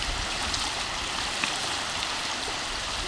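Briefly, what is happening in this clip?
Stream water running steadily.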